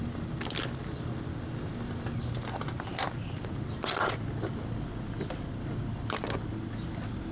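Cooked mud crabs dropped into a woven bamboo basket, their hard shells hitting it and each other with about four sharp clacks spread over several seconds, the loudest about three and a half seconds in, over a steady low hum.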